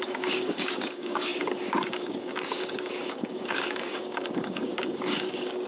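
Light clicks and scrapes of pliers and hands working on car tail-light wiring, with a faint steady hum underneath.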